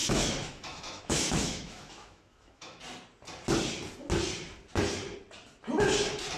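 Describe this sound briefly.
Boxing gloves thudding into a 100 lb Everlast heavy bag, in flurries of punches with short pauses between them.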